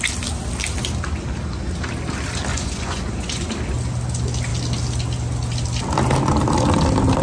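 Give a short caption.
Water running from a garden hose into a plastic shishiodoshi pipe and splashing out into a tray. Scattered sharp knocks and clatters sound over the running water.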